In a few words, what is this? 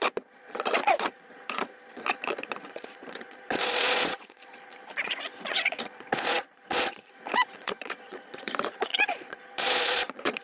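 welder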